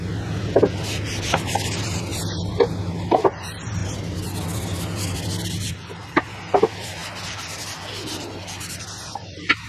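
About a dozen light, sharp taps and clicks, some single and some in quick pairs, of objects being handled and set down, over a low steady hum that stops about five and a half seconds in.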